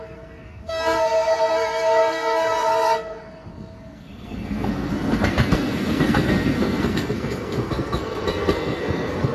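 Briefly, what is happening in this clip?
Passenger train's horn sounds in two long blasts.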